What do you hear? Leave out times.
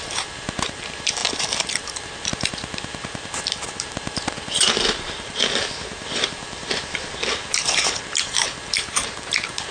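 Close-miked crunching and chewing of O!Gamja crunchy potato-stick snacks, bitten off one by one in irregular crisp crunches.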